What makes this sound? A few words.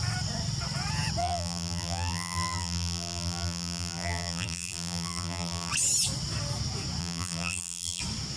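animal calls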